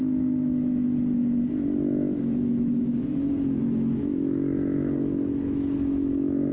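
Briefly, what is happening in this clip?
Honda MSX 125 Grom's single-cylinder four-stroke engine running at a steady pace under way, its pitch dipping briefly and climbing back several times as the throttle changes.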